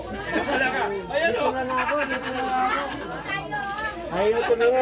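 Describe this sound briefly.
People talking in casual conversation, more than one voice, with no clear single speaker.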